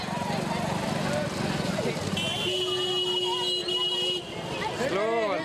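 Crowd of marchers' voices in a street procession, with a vehicle horn sounding one steady note for about two seconds in the middle, broken briefly once. Near the end loud voices shout out over the crowd.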